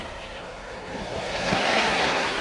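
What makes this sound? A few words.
ocean waves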